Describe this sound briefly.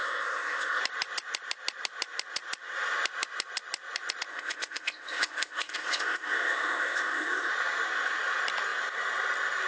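Steady roar of a small homemade forge.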